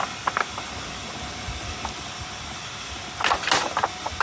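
Clicks and knocks of hand work on engine parts as a part is pushed and fitted into place: a few light clicks at the start, then a quick burst of sharper knocks a little past the middle and one more near the end.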